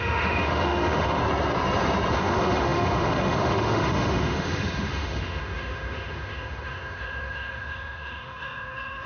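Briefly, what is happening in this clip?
Railroad crossing bells ringing steadily while a CAF-built Sacramento RT light-rail train passes.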